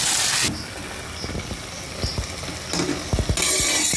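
Metal spoon stirring instant Maggi noodles in a kadai of boiling water, scraping against the pan in two loud strokes, one at the start and one near the end, with soft knocks between.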